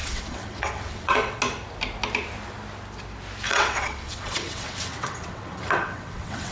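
Scattered metallic clicks and knocks from a wrench working the mounting bolts of a Saab 900 engine's power steering pump, with the loudest knock about halfway through and another a couple of seconds later, over a low steady hum.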